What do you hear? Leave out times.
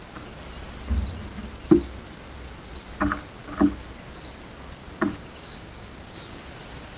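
House sparrows pecking and hopping among seed on a wooden bench seat.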